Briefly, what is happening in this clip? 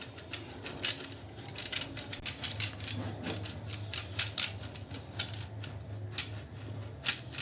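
Block of mozzarella being grated on a flat metal hand grater: an uneven run of quick, sharp scraping strokes, some bunched close together.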